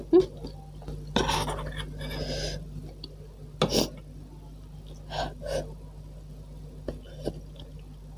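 Metal spoon and fork clinking and scraping against a stainless steel pot of bakso aci in broth as the food is cut and scooped, in a series of separate short sounds, the loudest about half a second in.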